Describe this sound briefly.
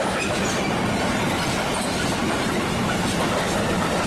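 Freight train of covered wagons and tank wagons rolling past close by: a loud, steady noise of steel wheels on rail with clickety-clack and a few brief, high wheel squeals.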